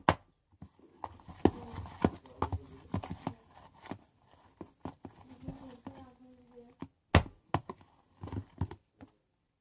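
Small spoon stirring thick slime in a plastic tub, knocking and scraping against its sides in irregular clacks, some sharp and loud; the stirring stops about eight and a half seconds in.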